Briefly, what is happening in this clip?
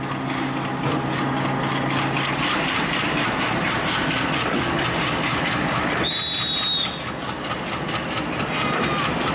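Bangladesh Railway intercity passenger coaches (Indonesian-built PT Inka rake) rolling past at speed: a steady rush of wheels on rails with rapid clickety-clack over the rail joints, slowly getting louder.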